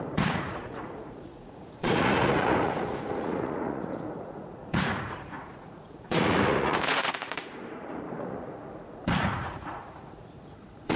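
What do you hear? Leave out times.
A 9-shot consumer firework cake with 60 g canister-style shells, firing in sequence.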